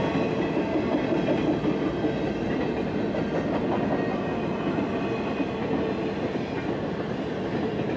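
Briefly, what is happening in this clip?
Double-stack intermodal container well cars of a long freight train rolling steadily past close by, their steel wheels rumbling and clattering on the rails.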